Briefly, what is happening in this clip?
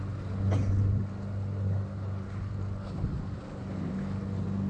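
Small tour boat's engine running steadily with a low hum, with water washing along the hull and wind on the microphone.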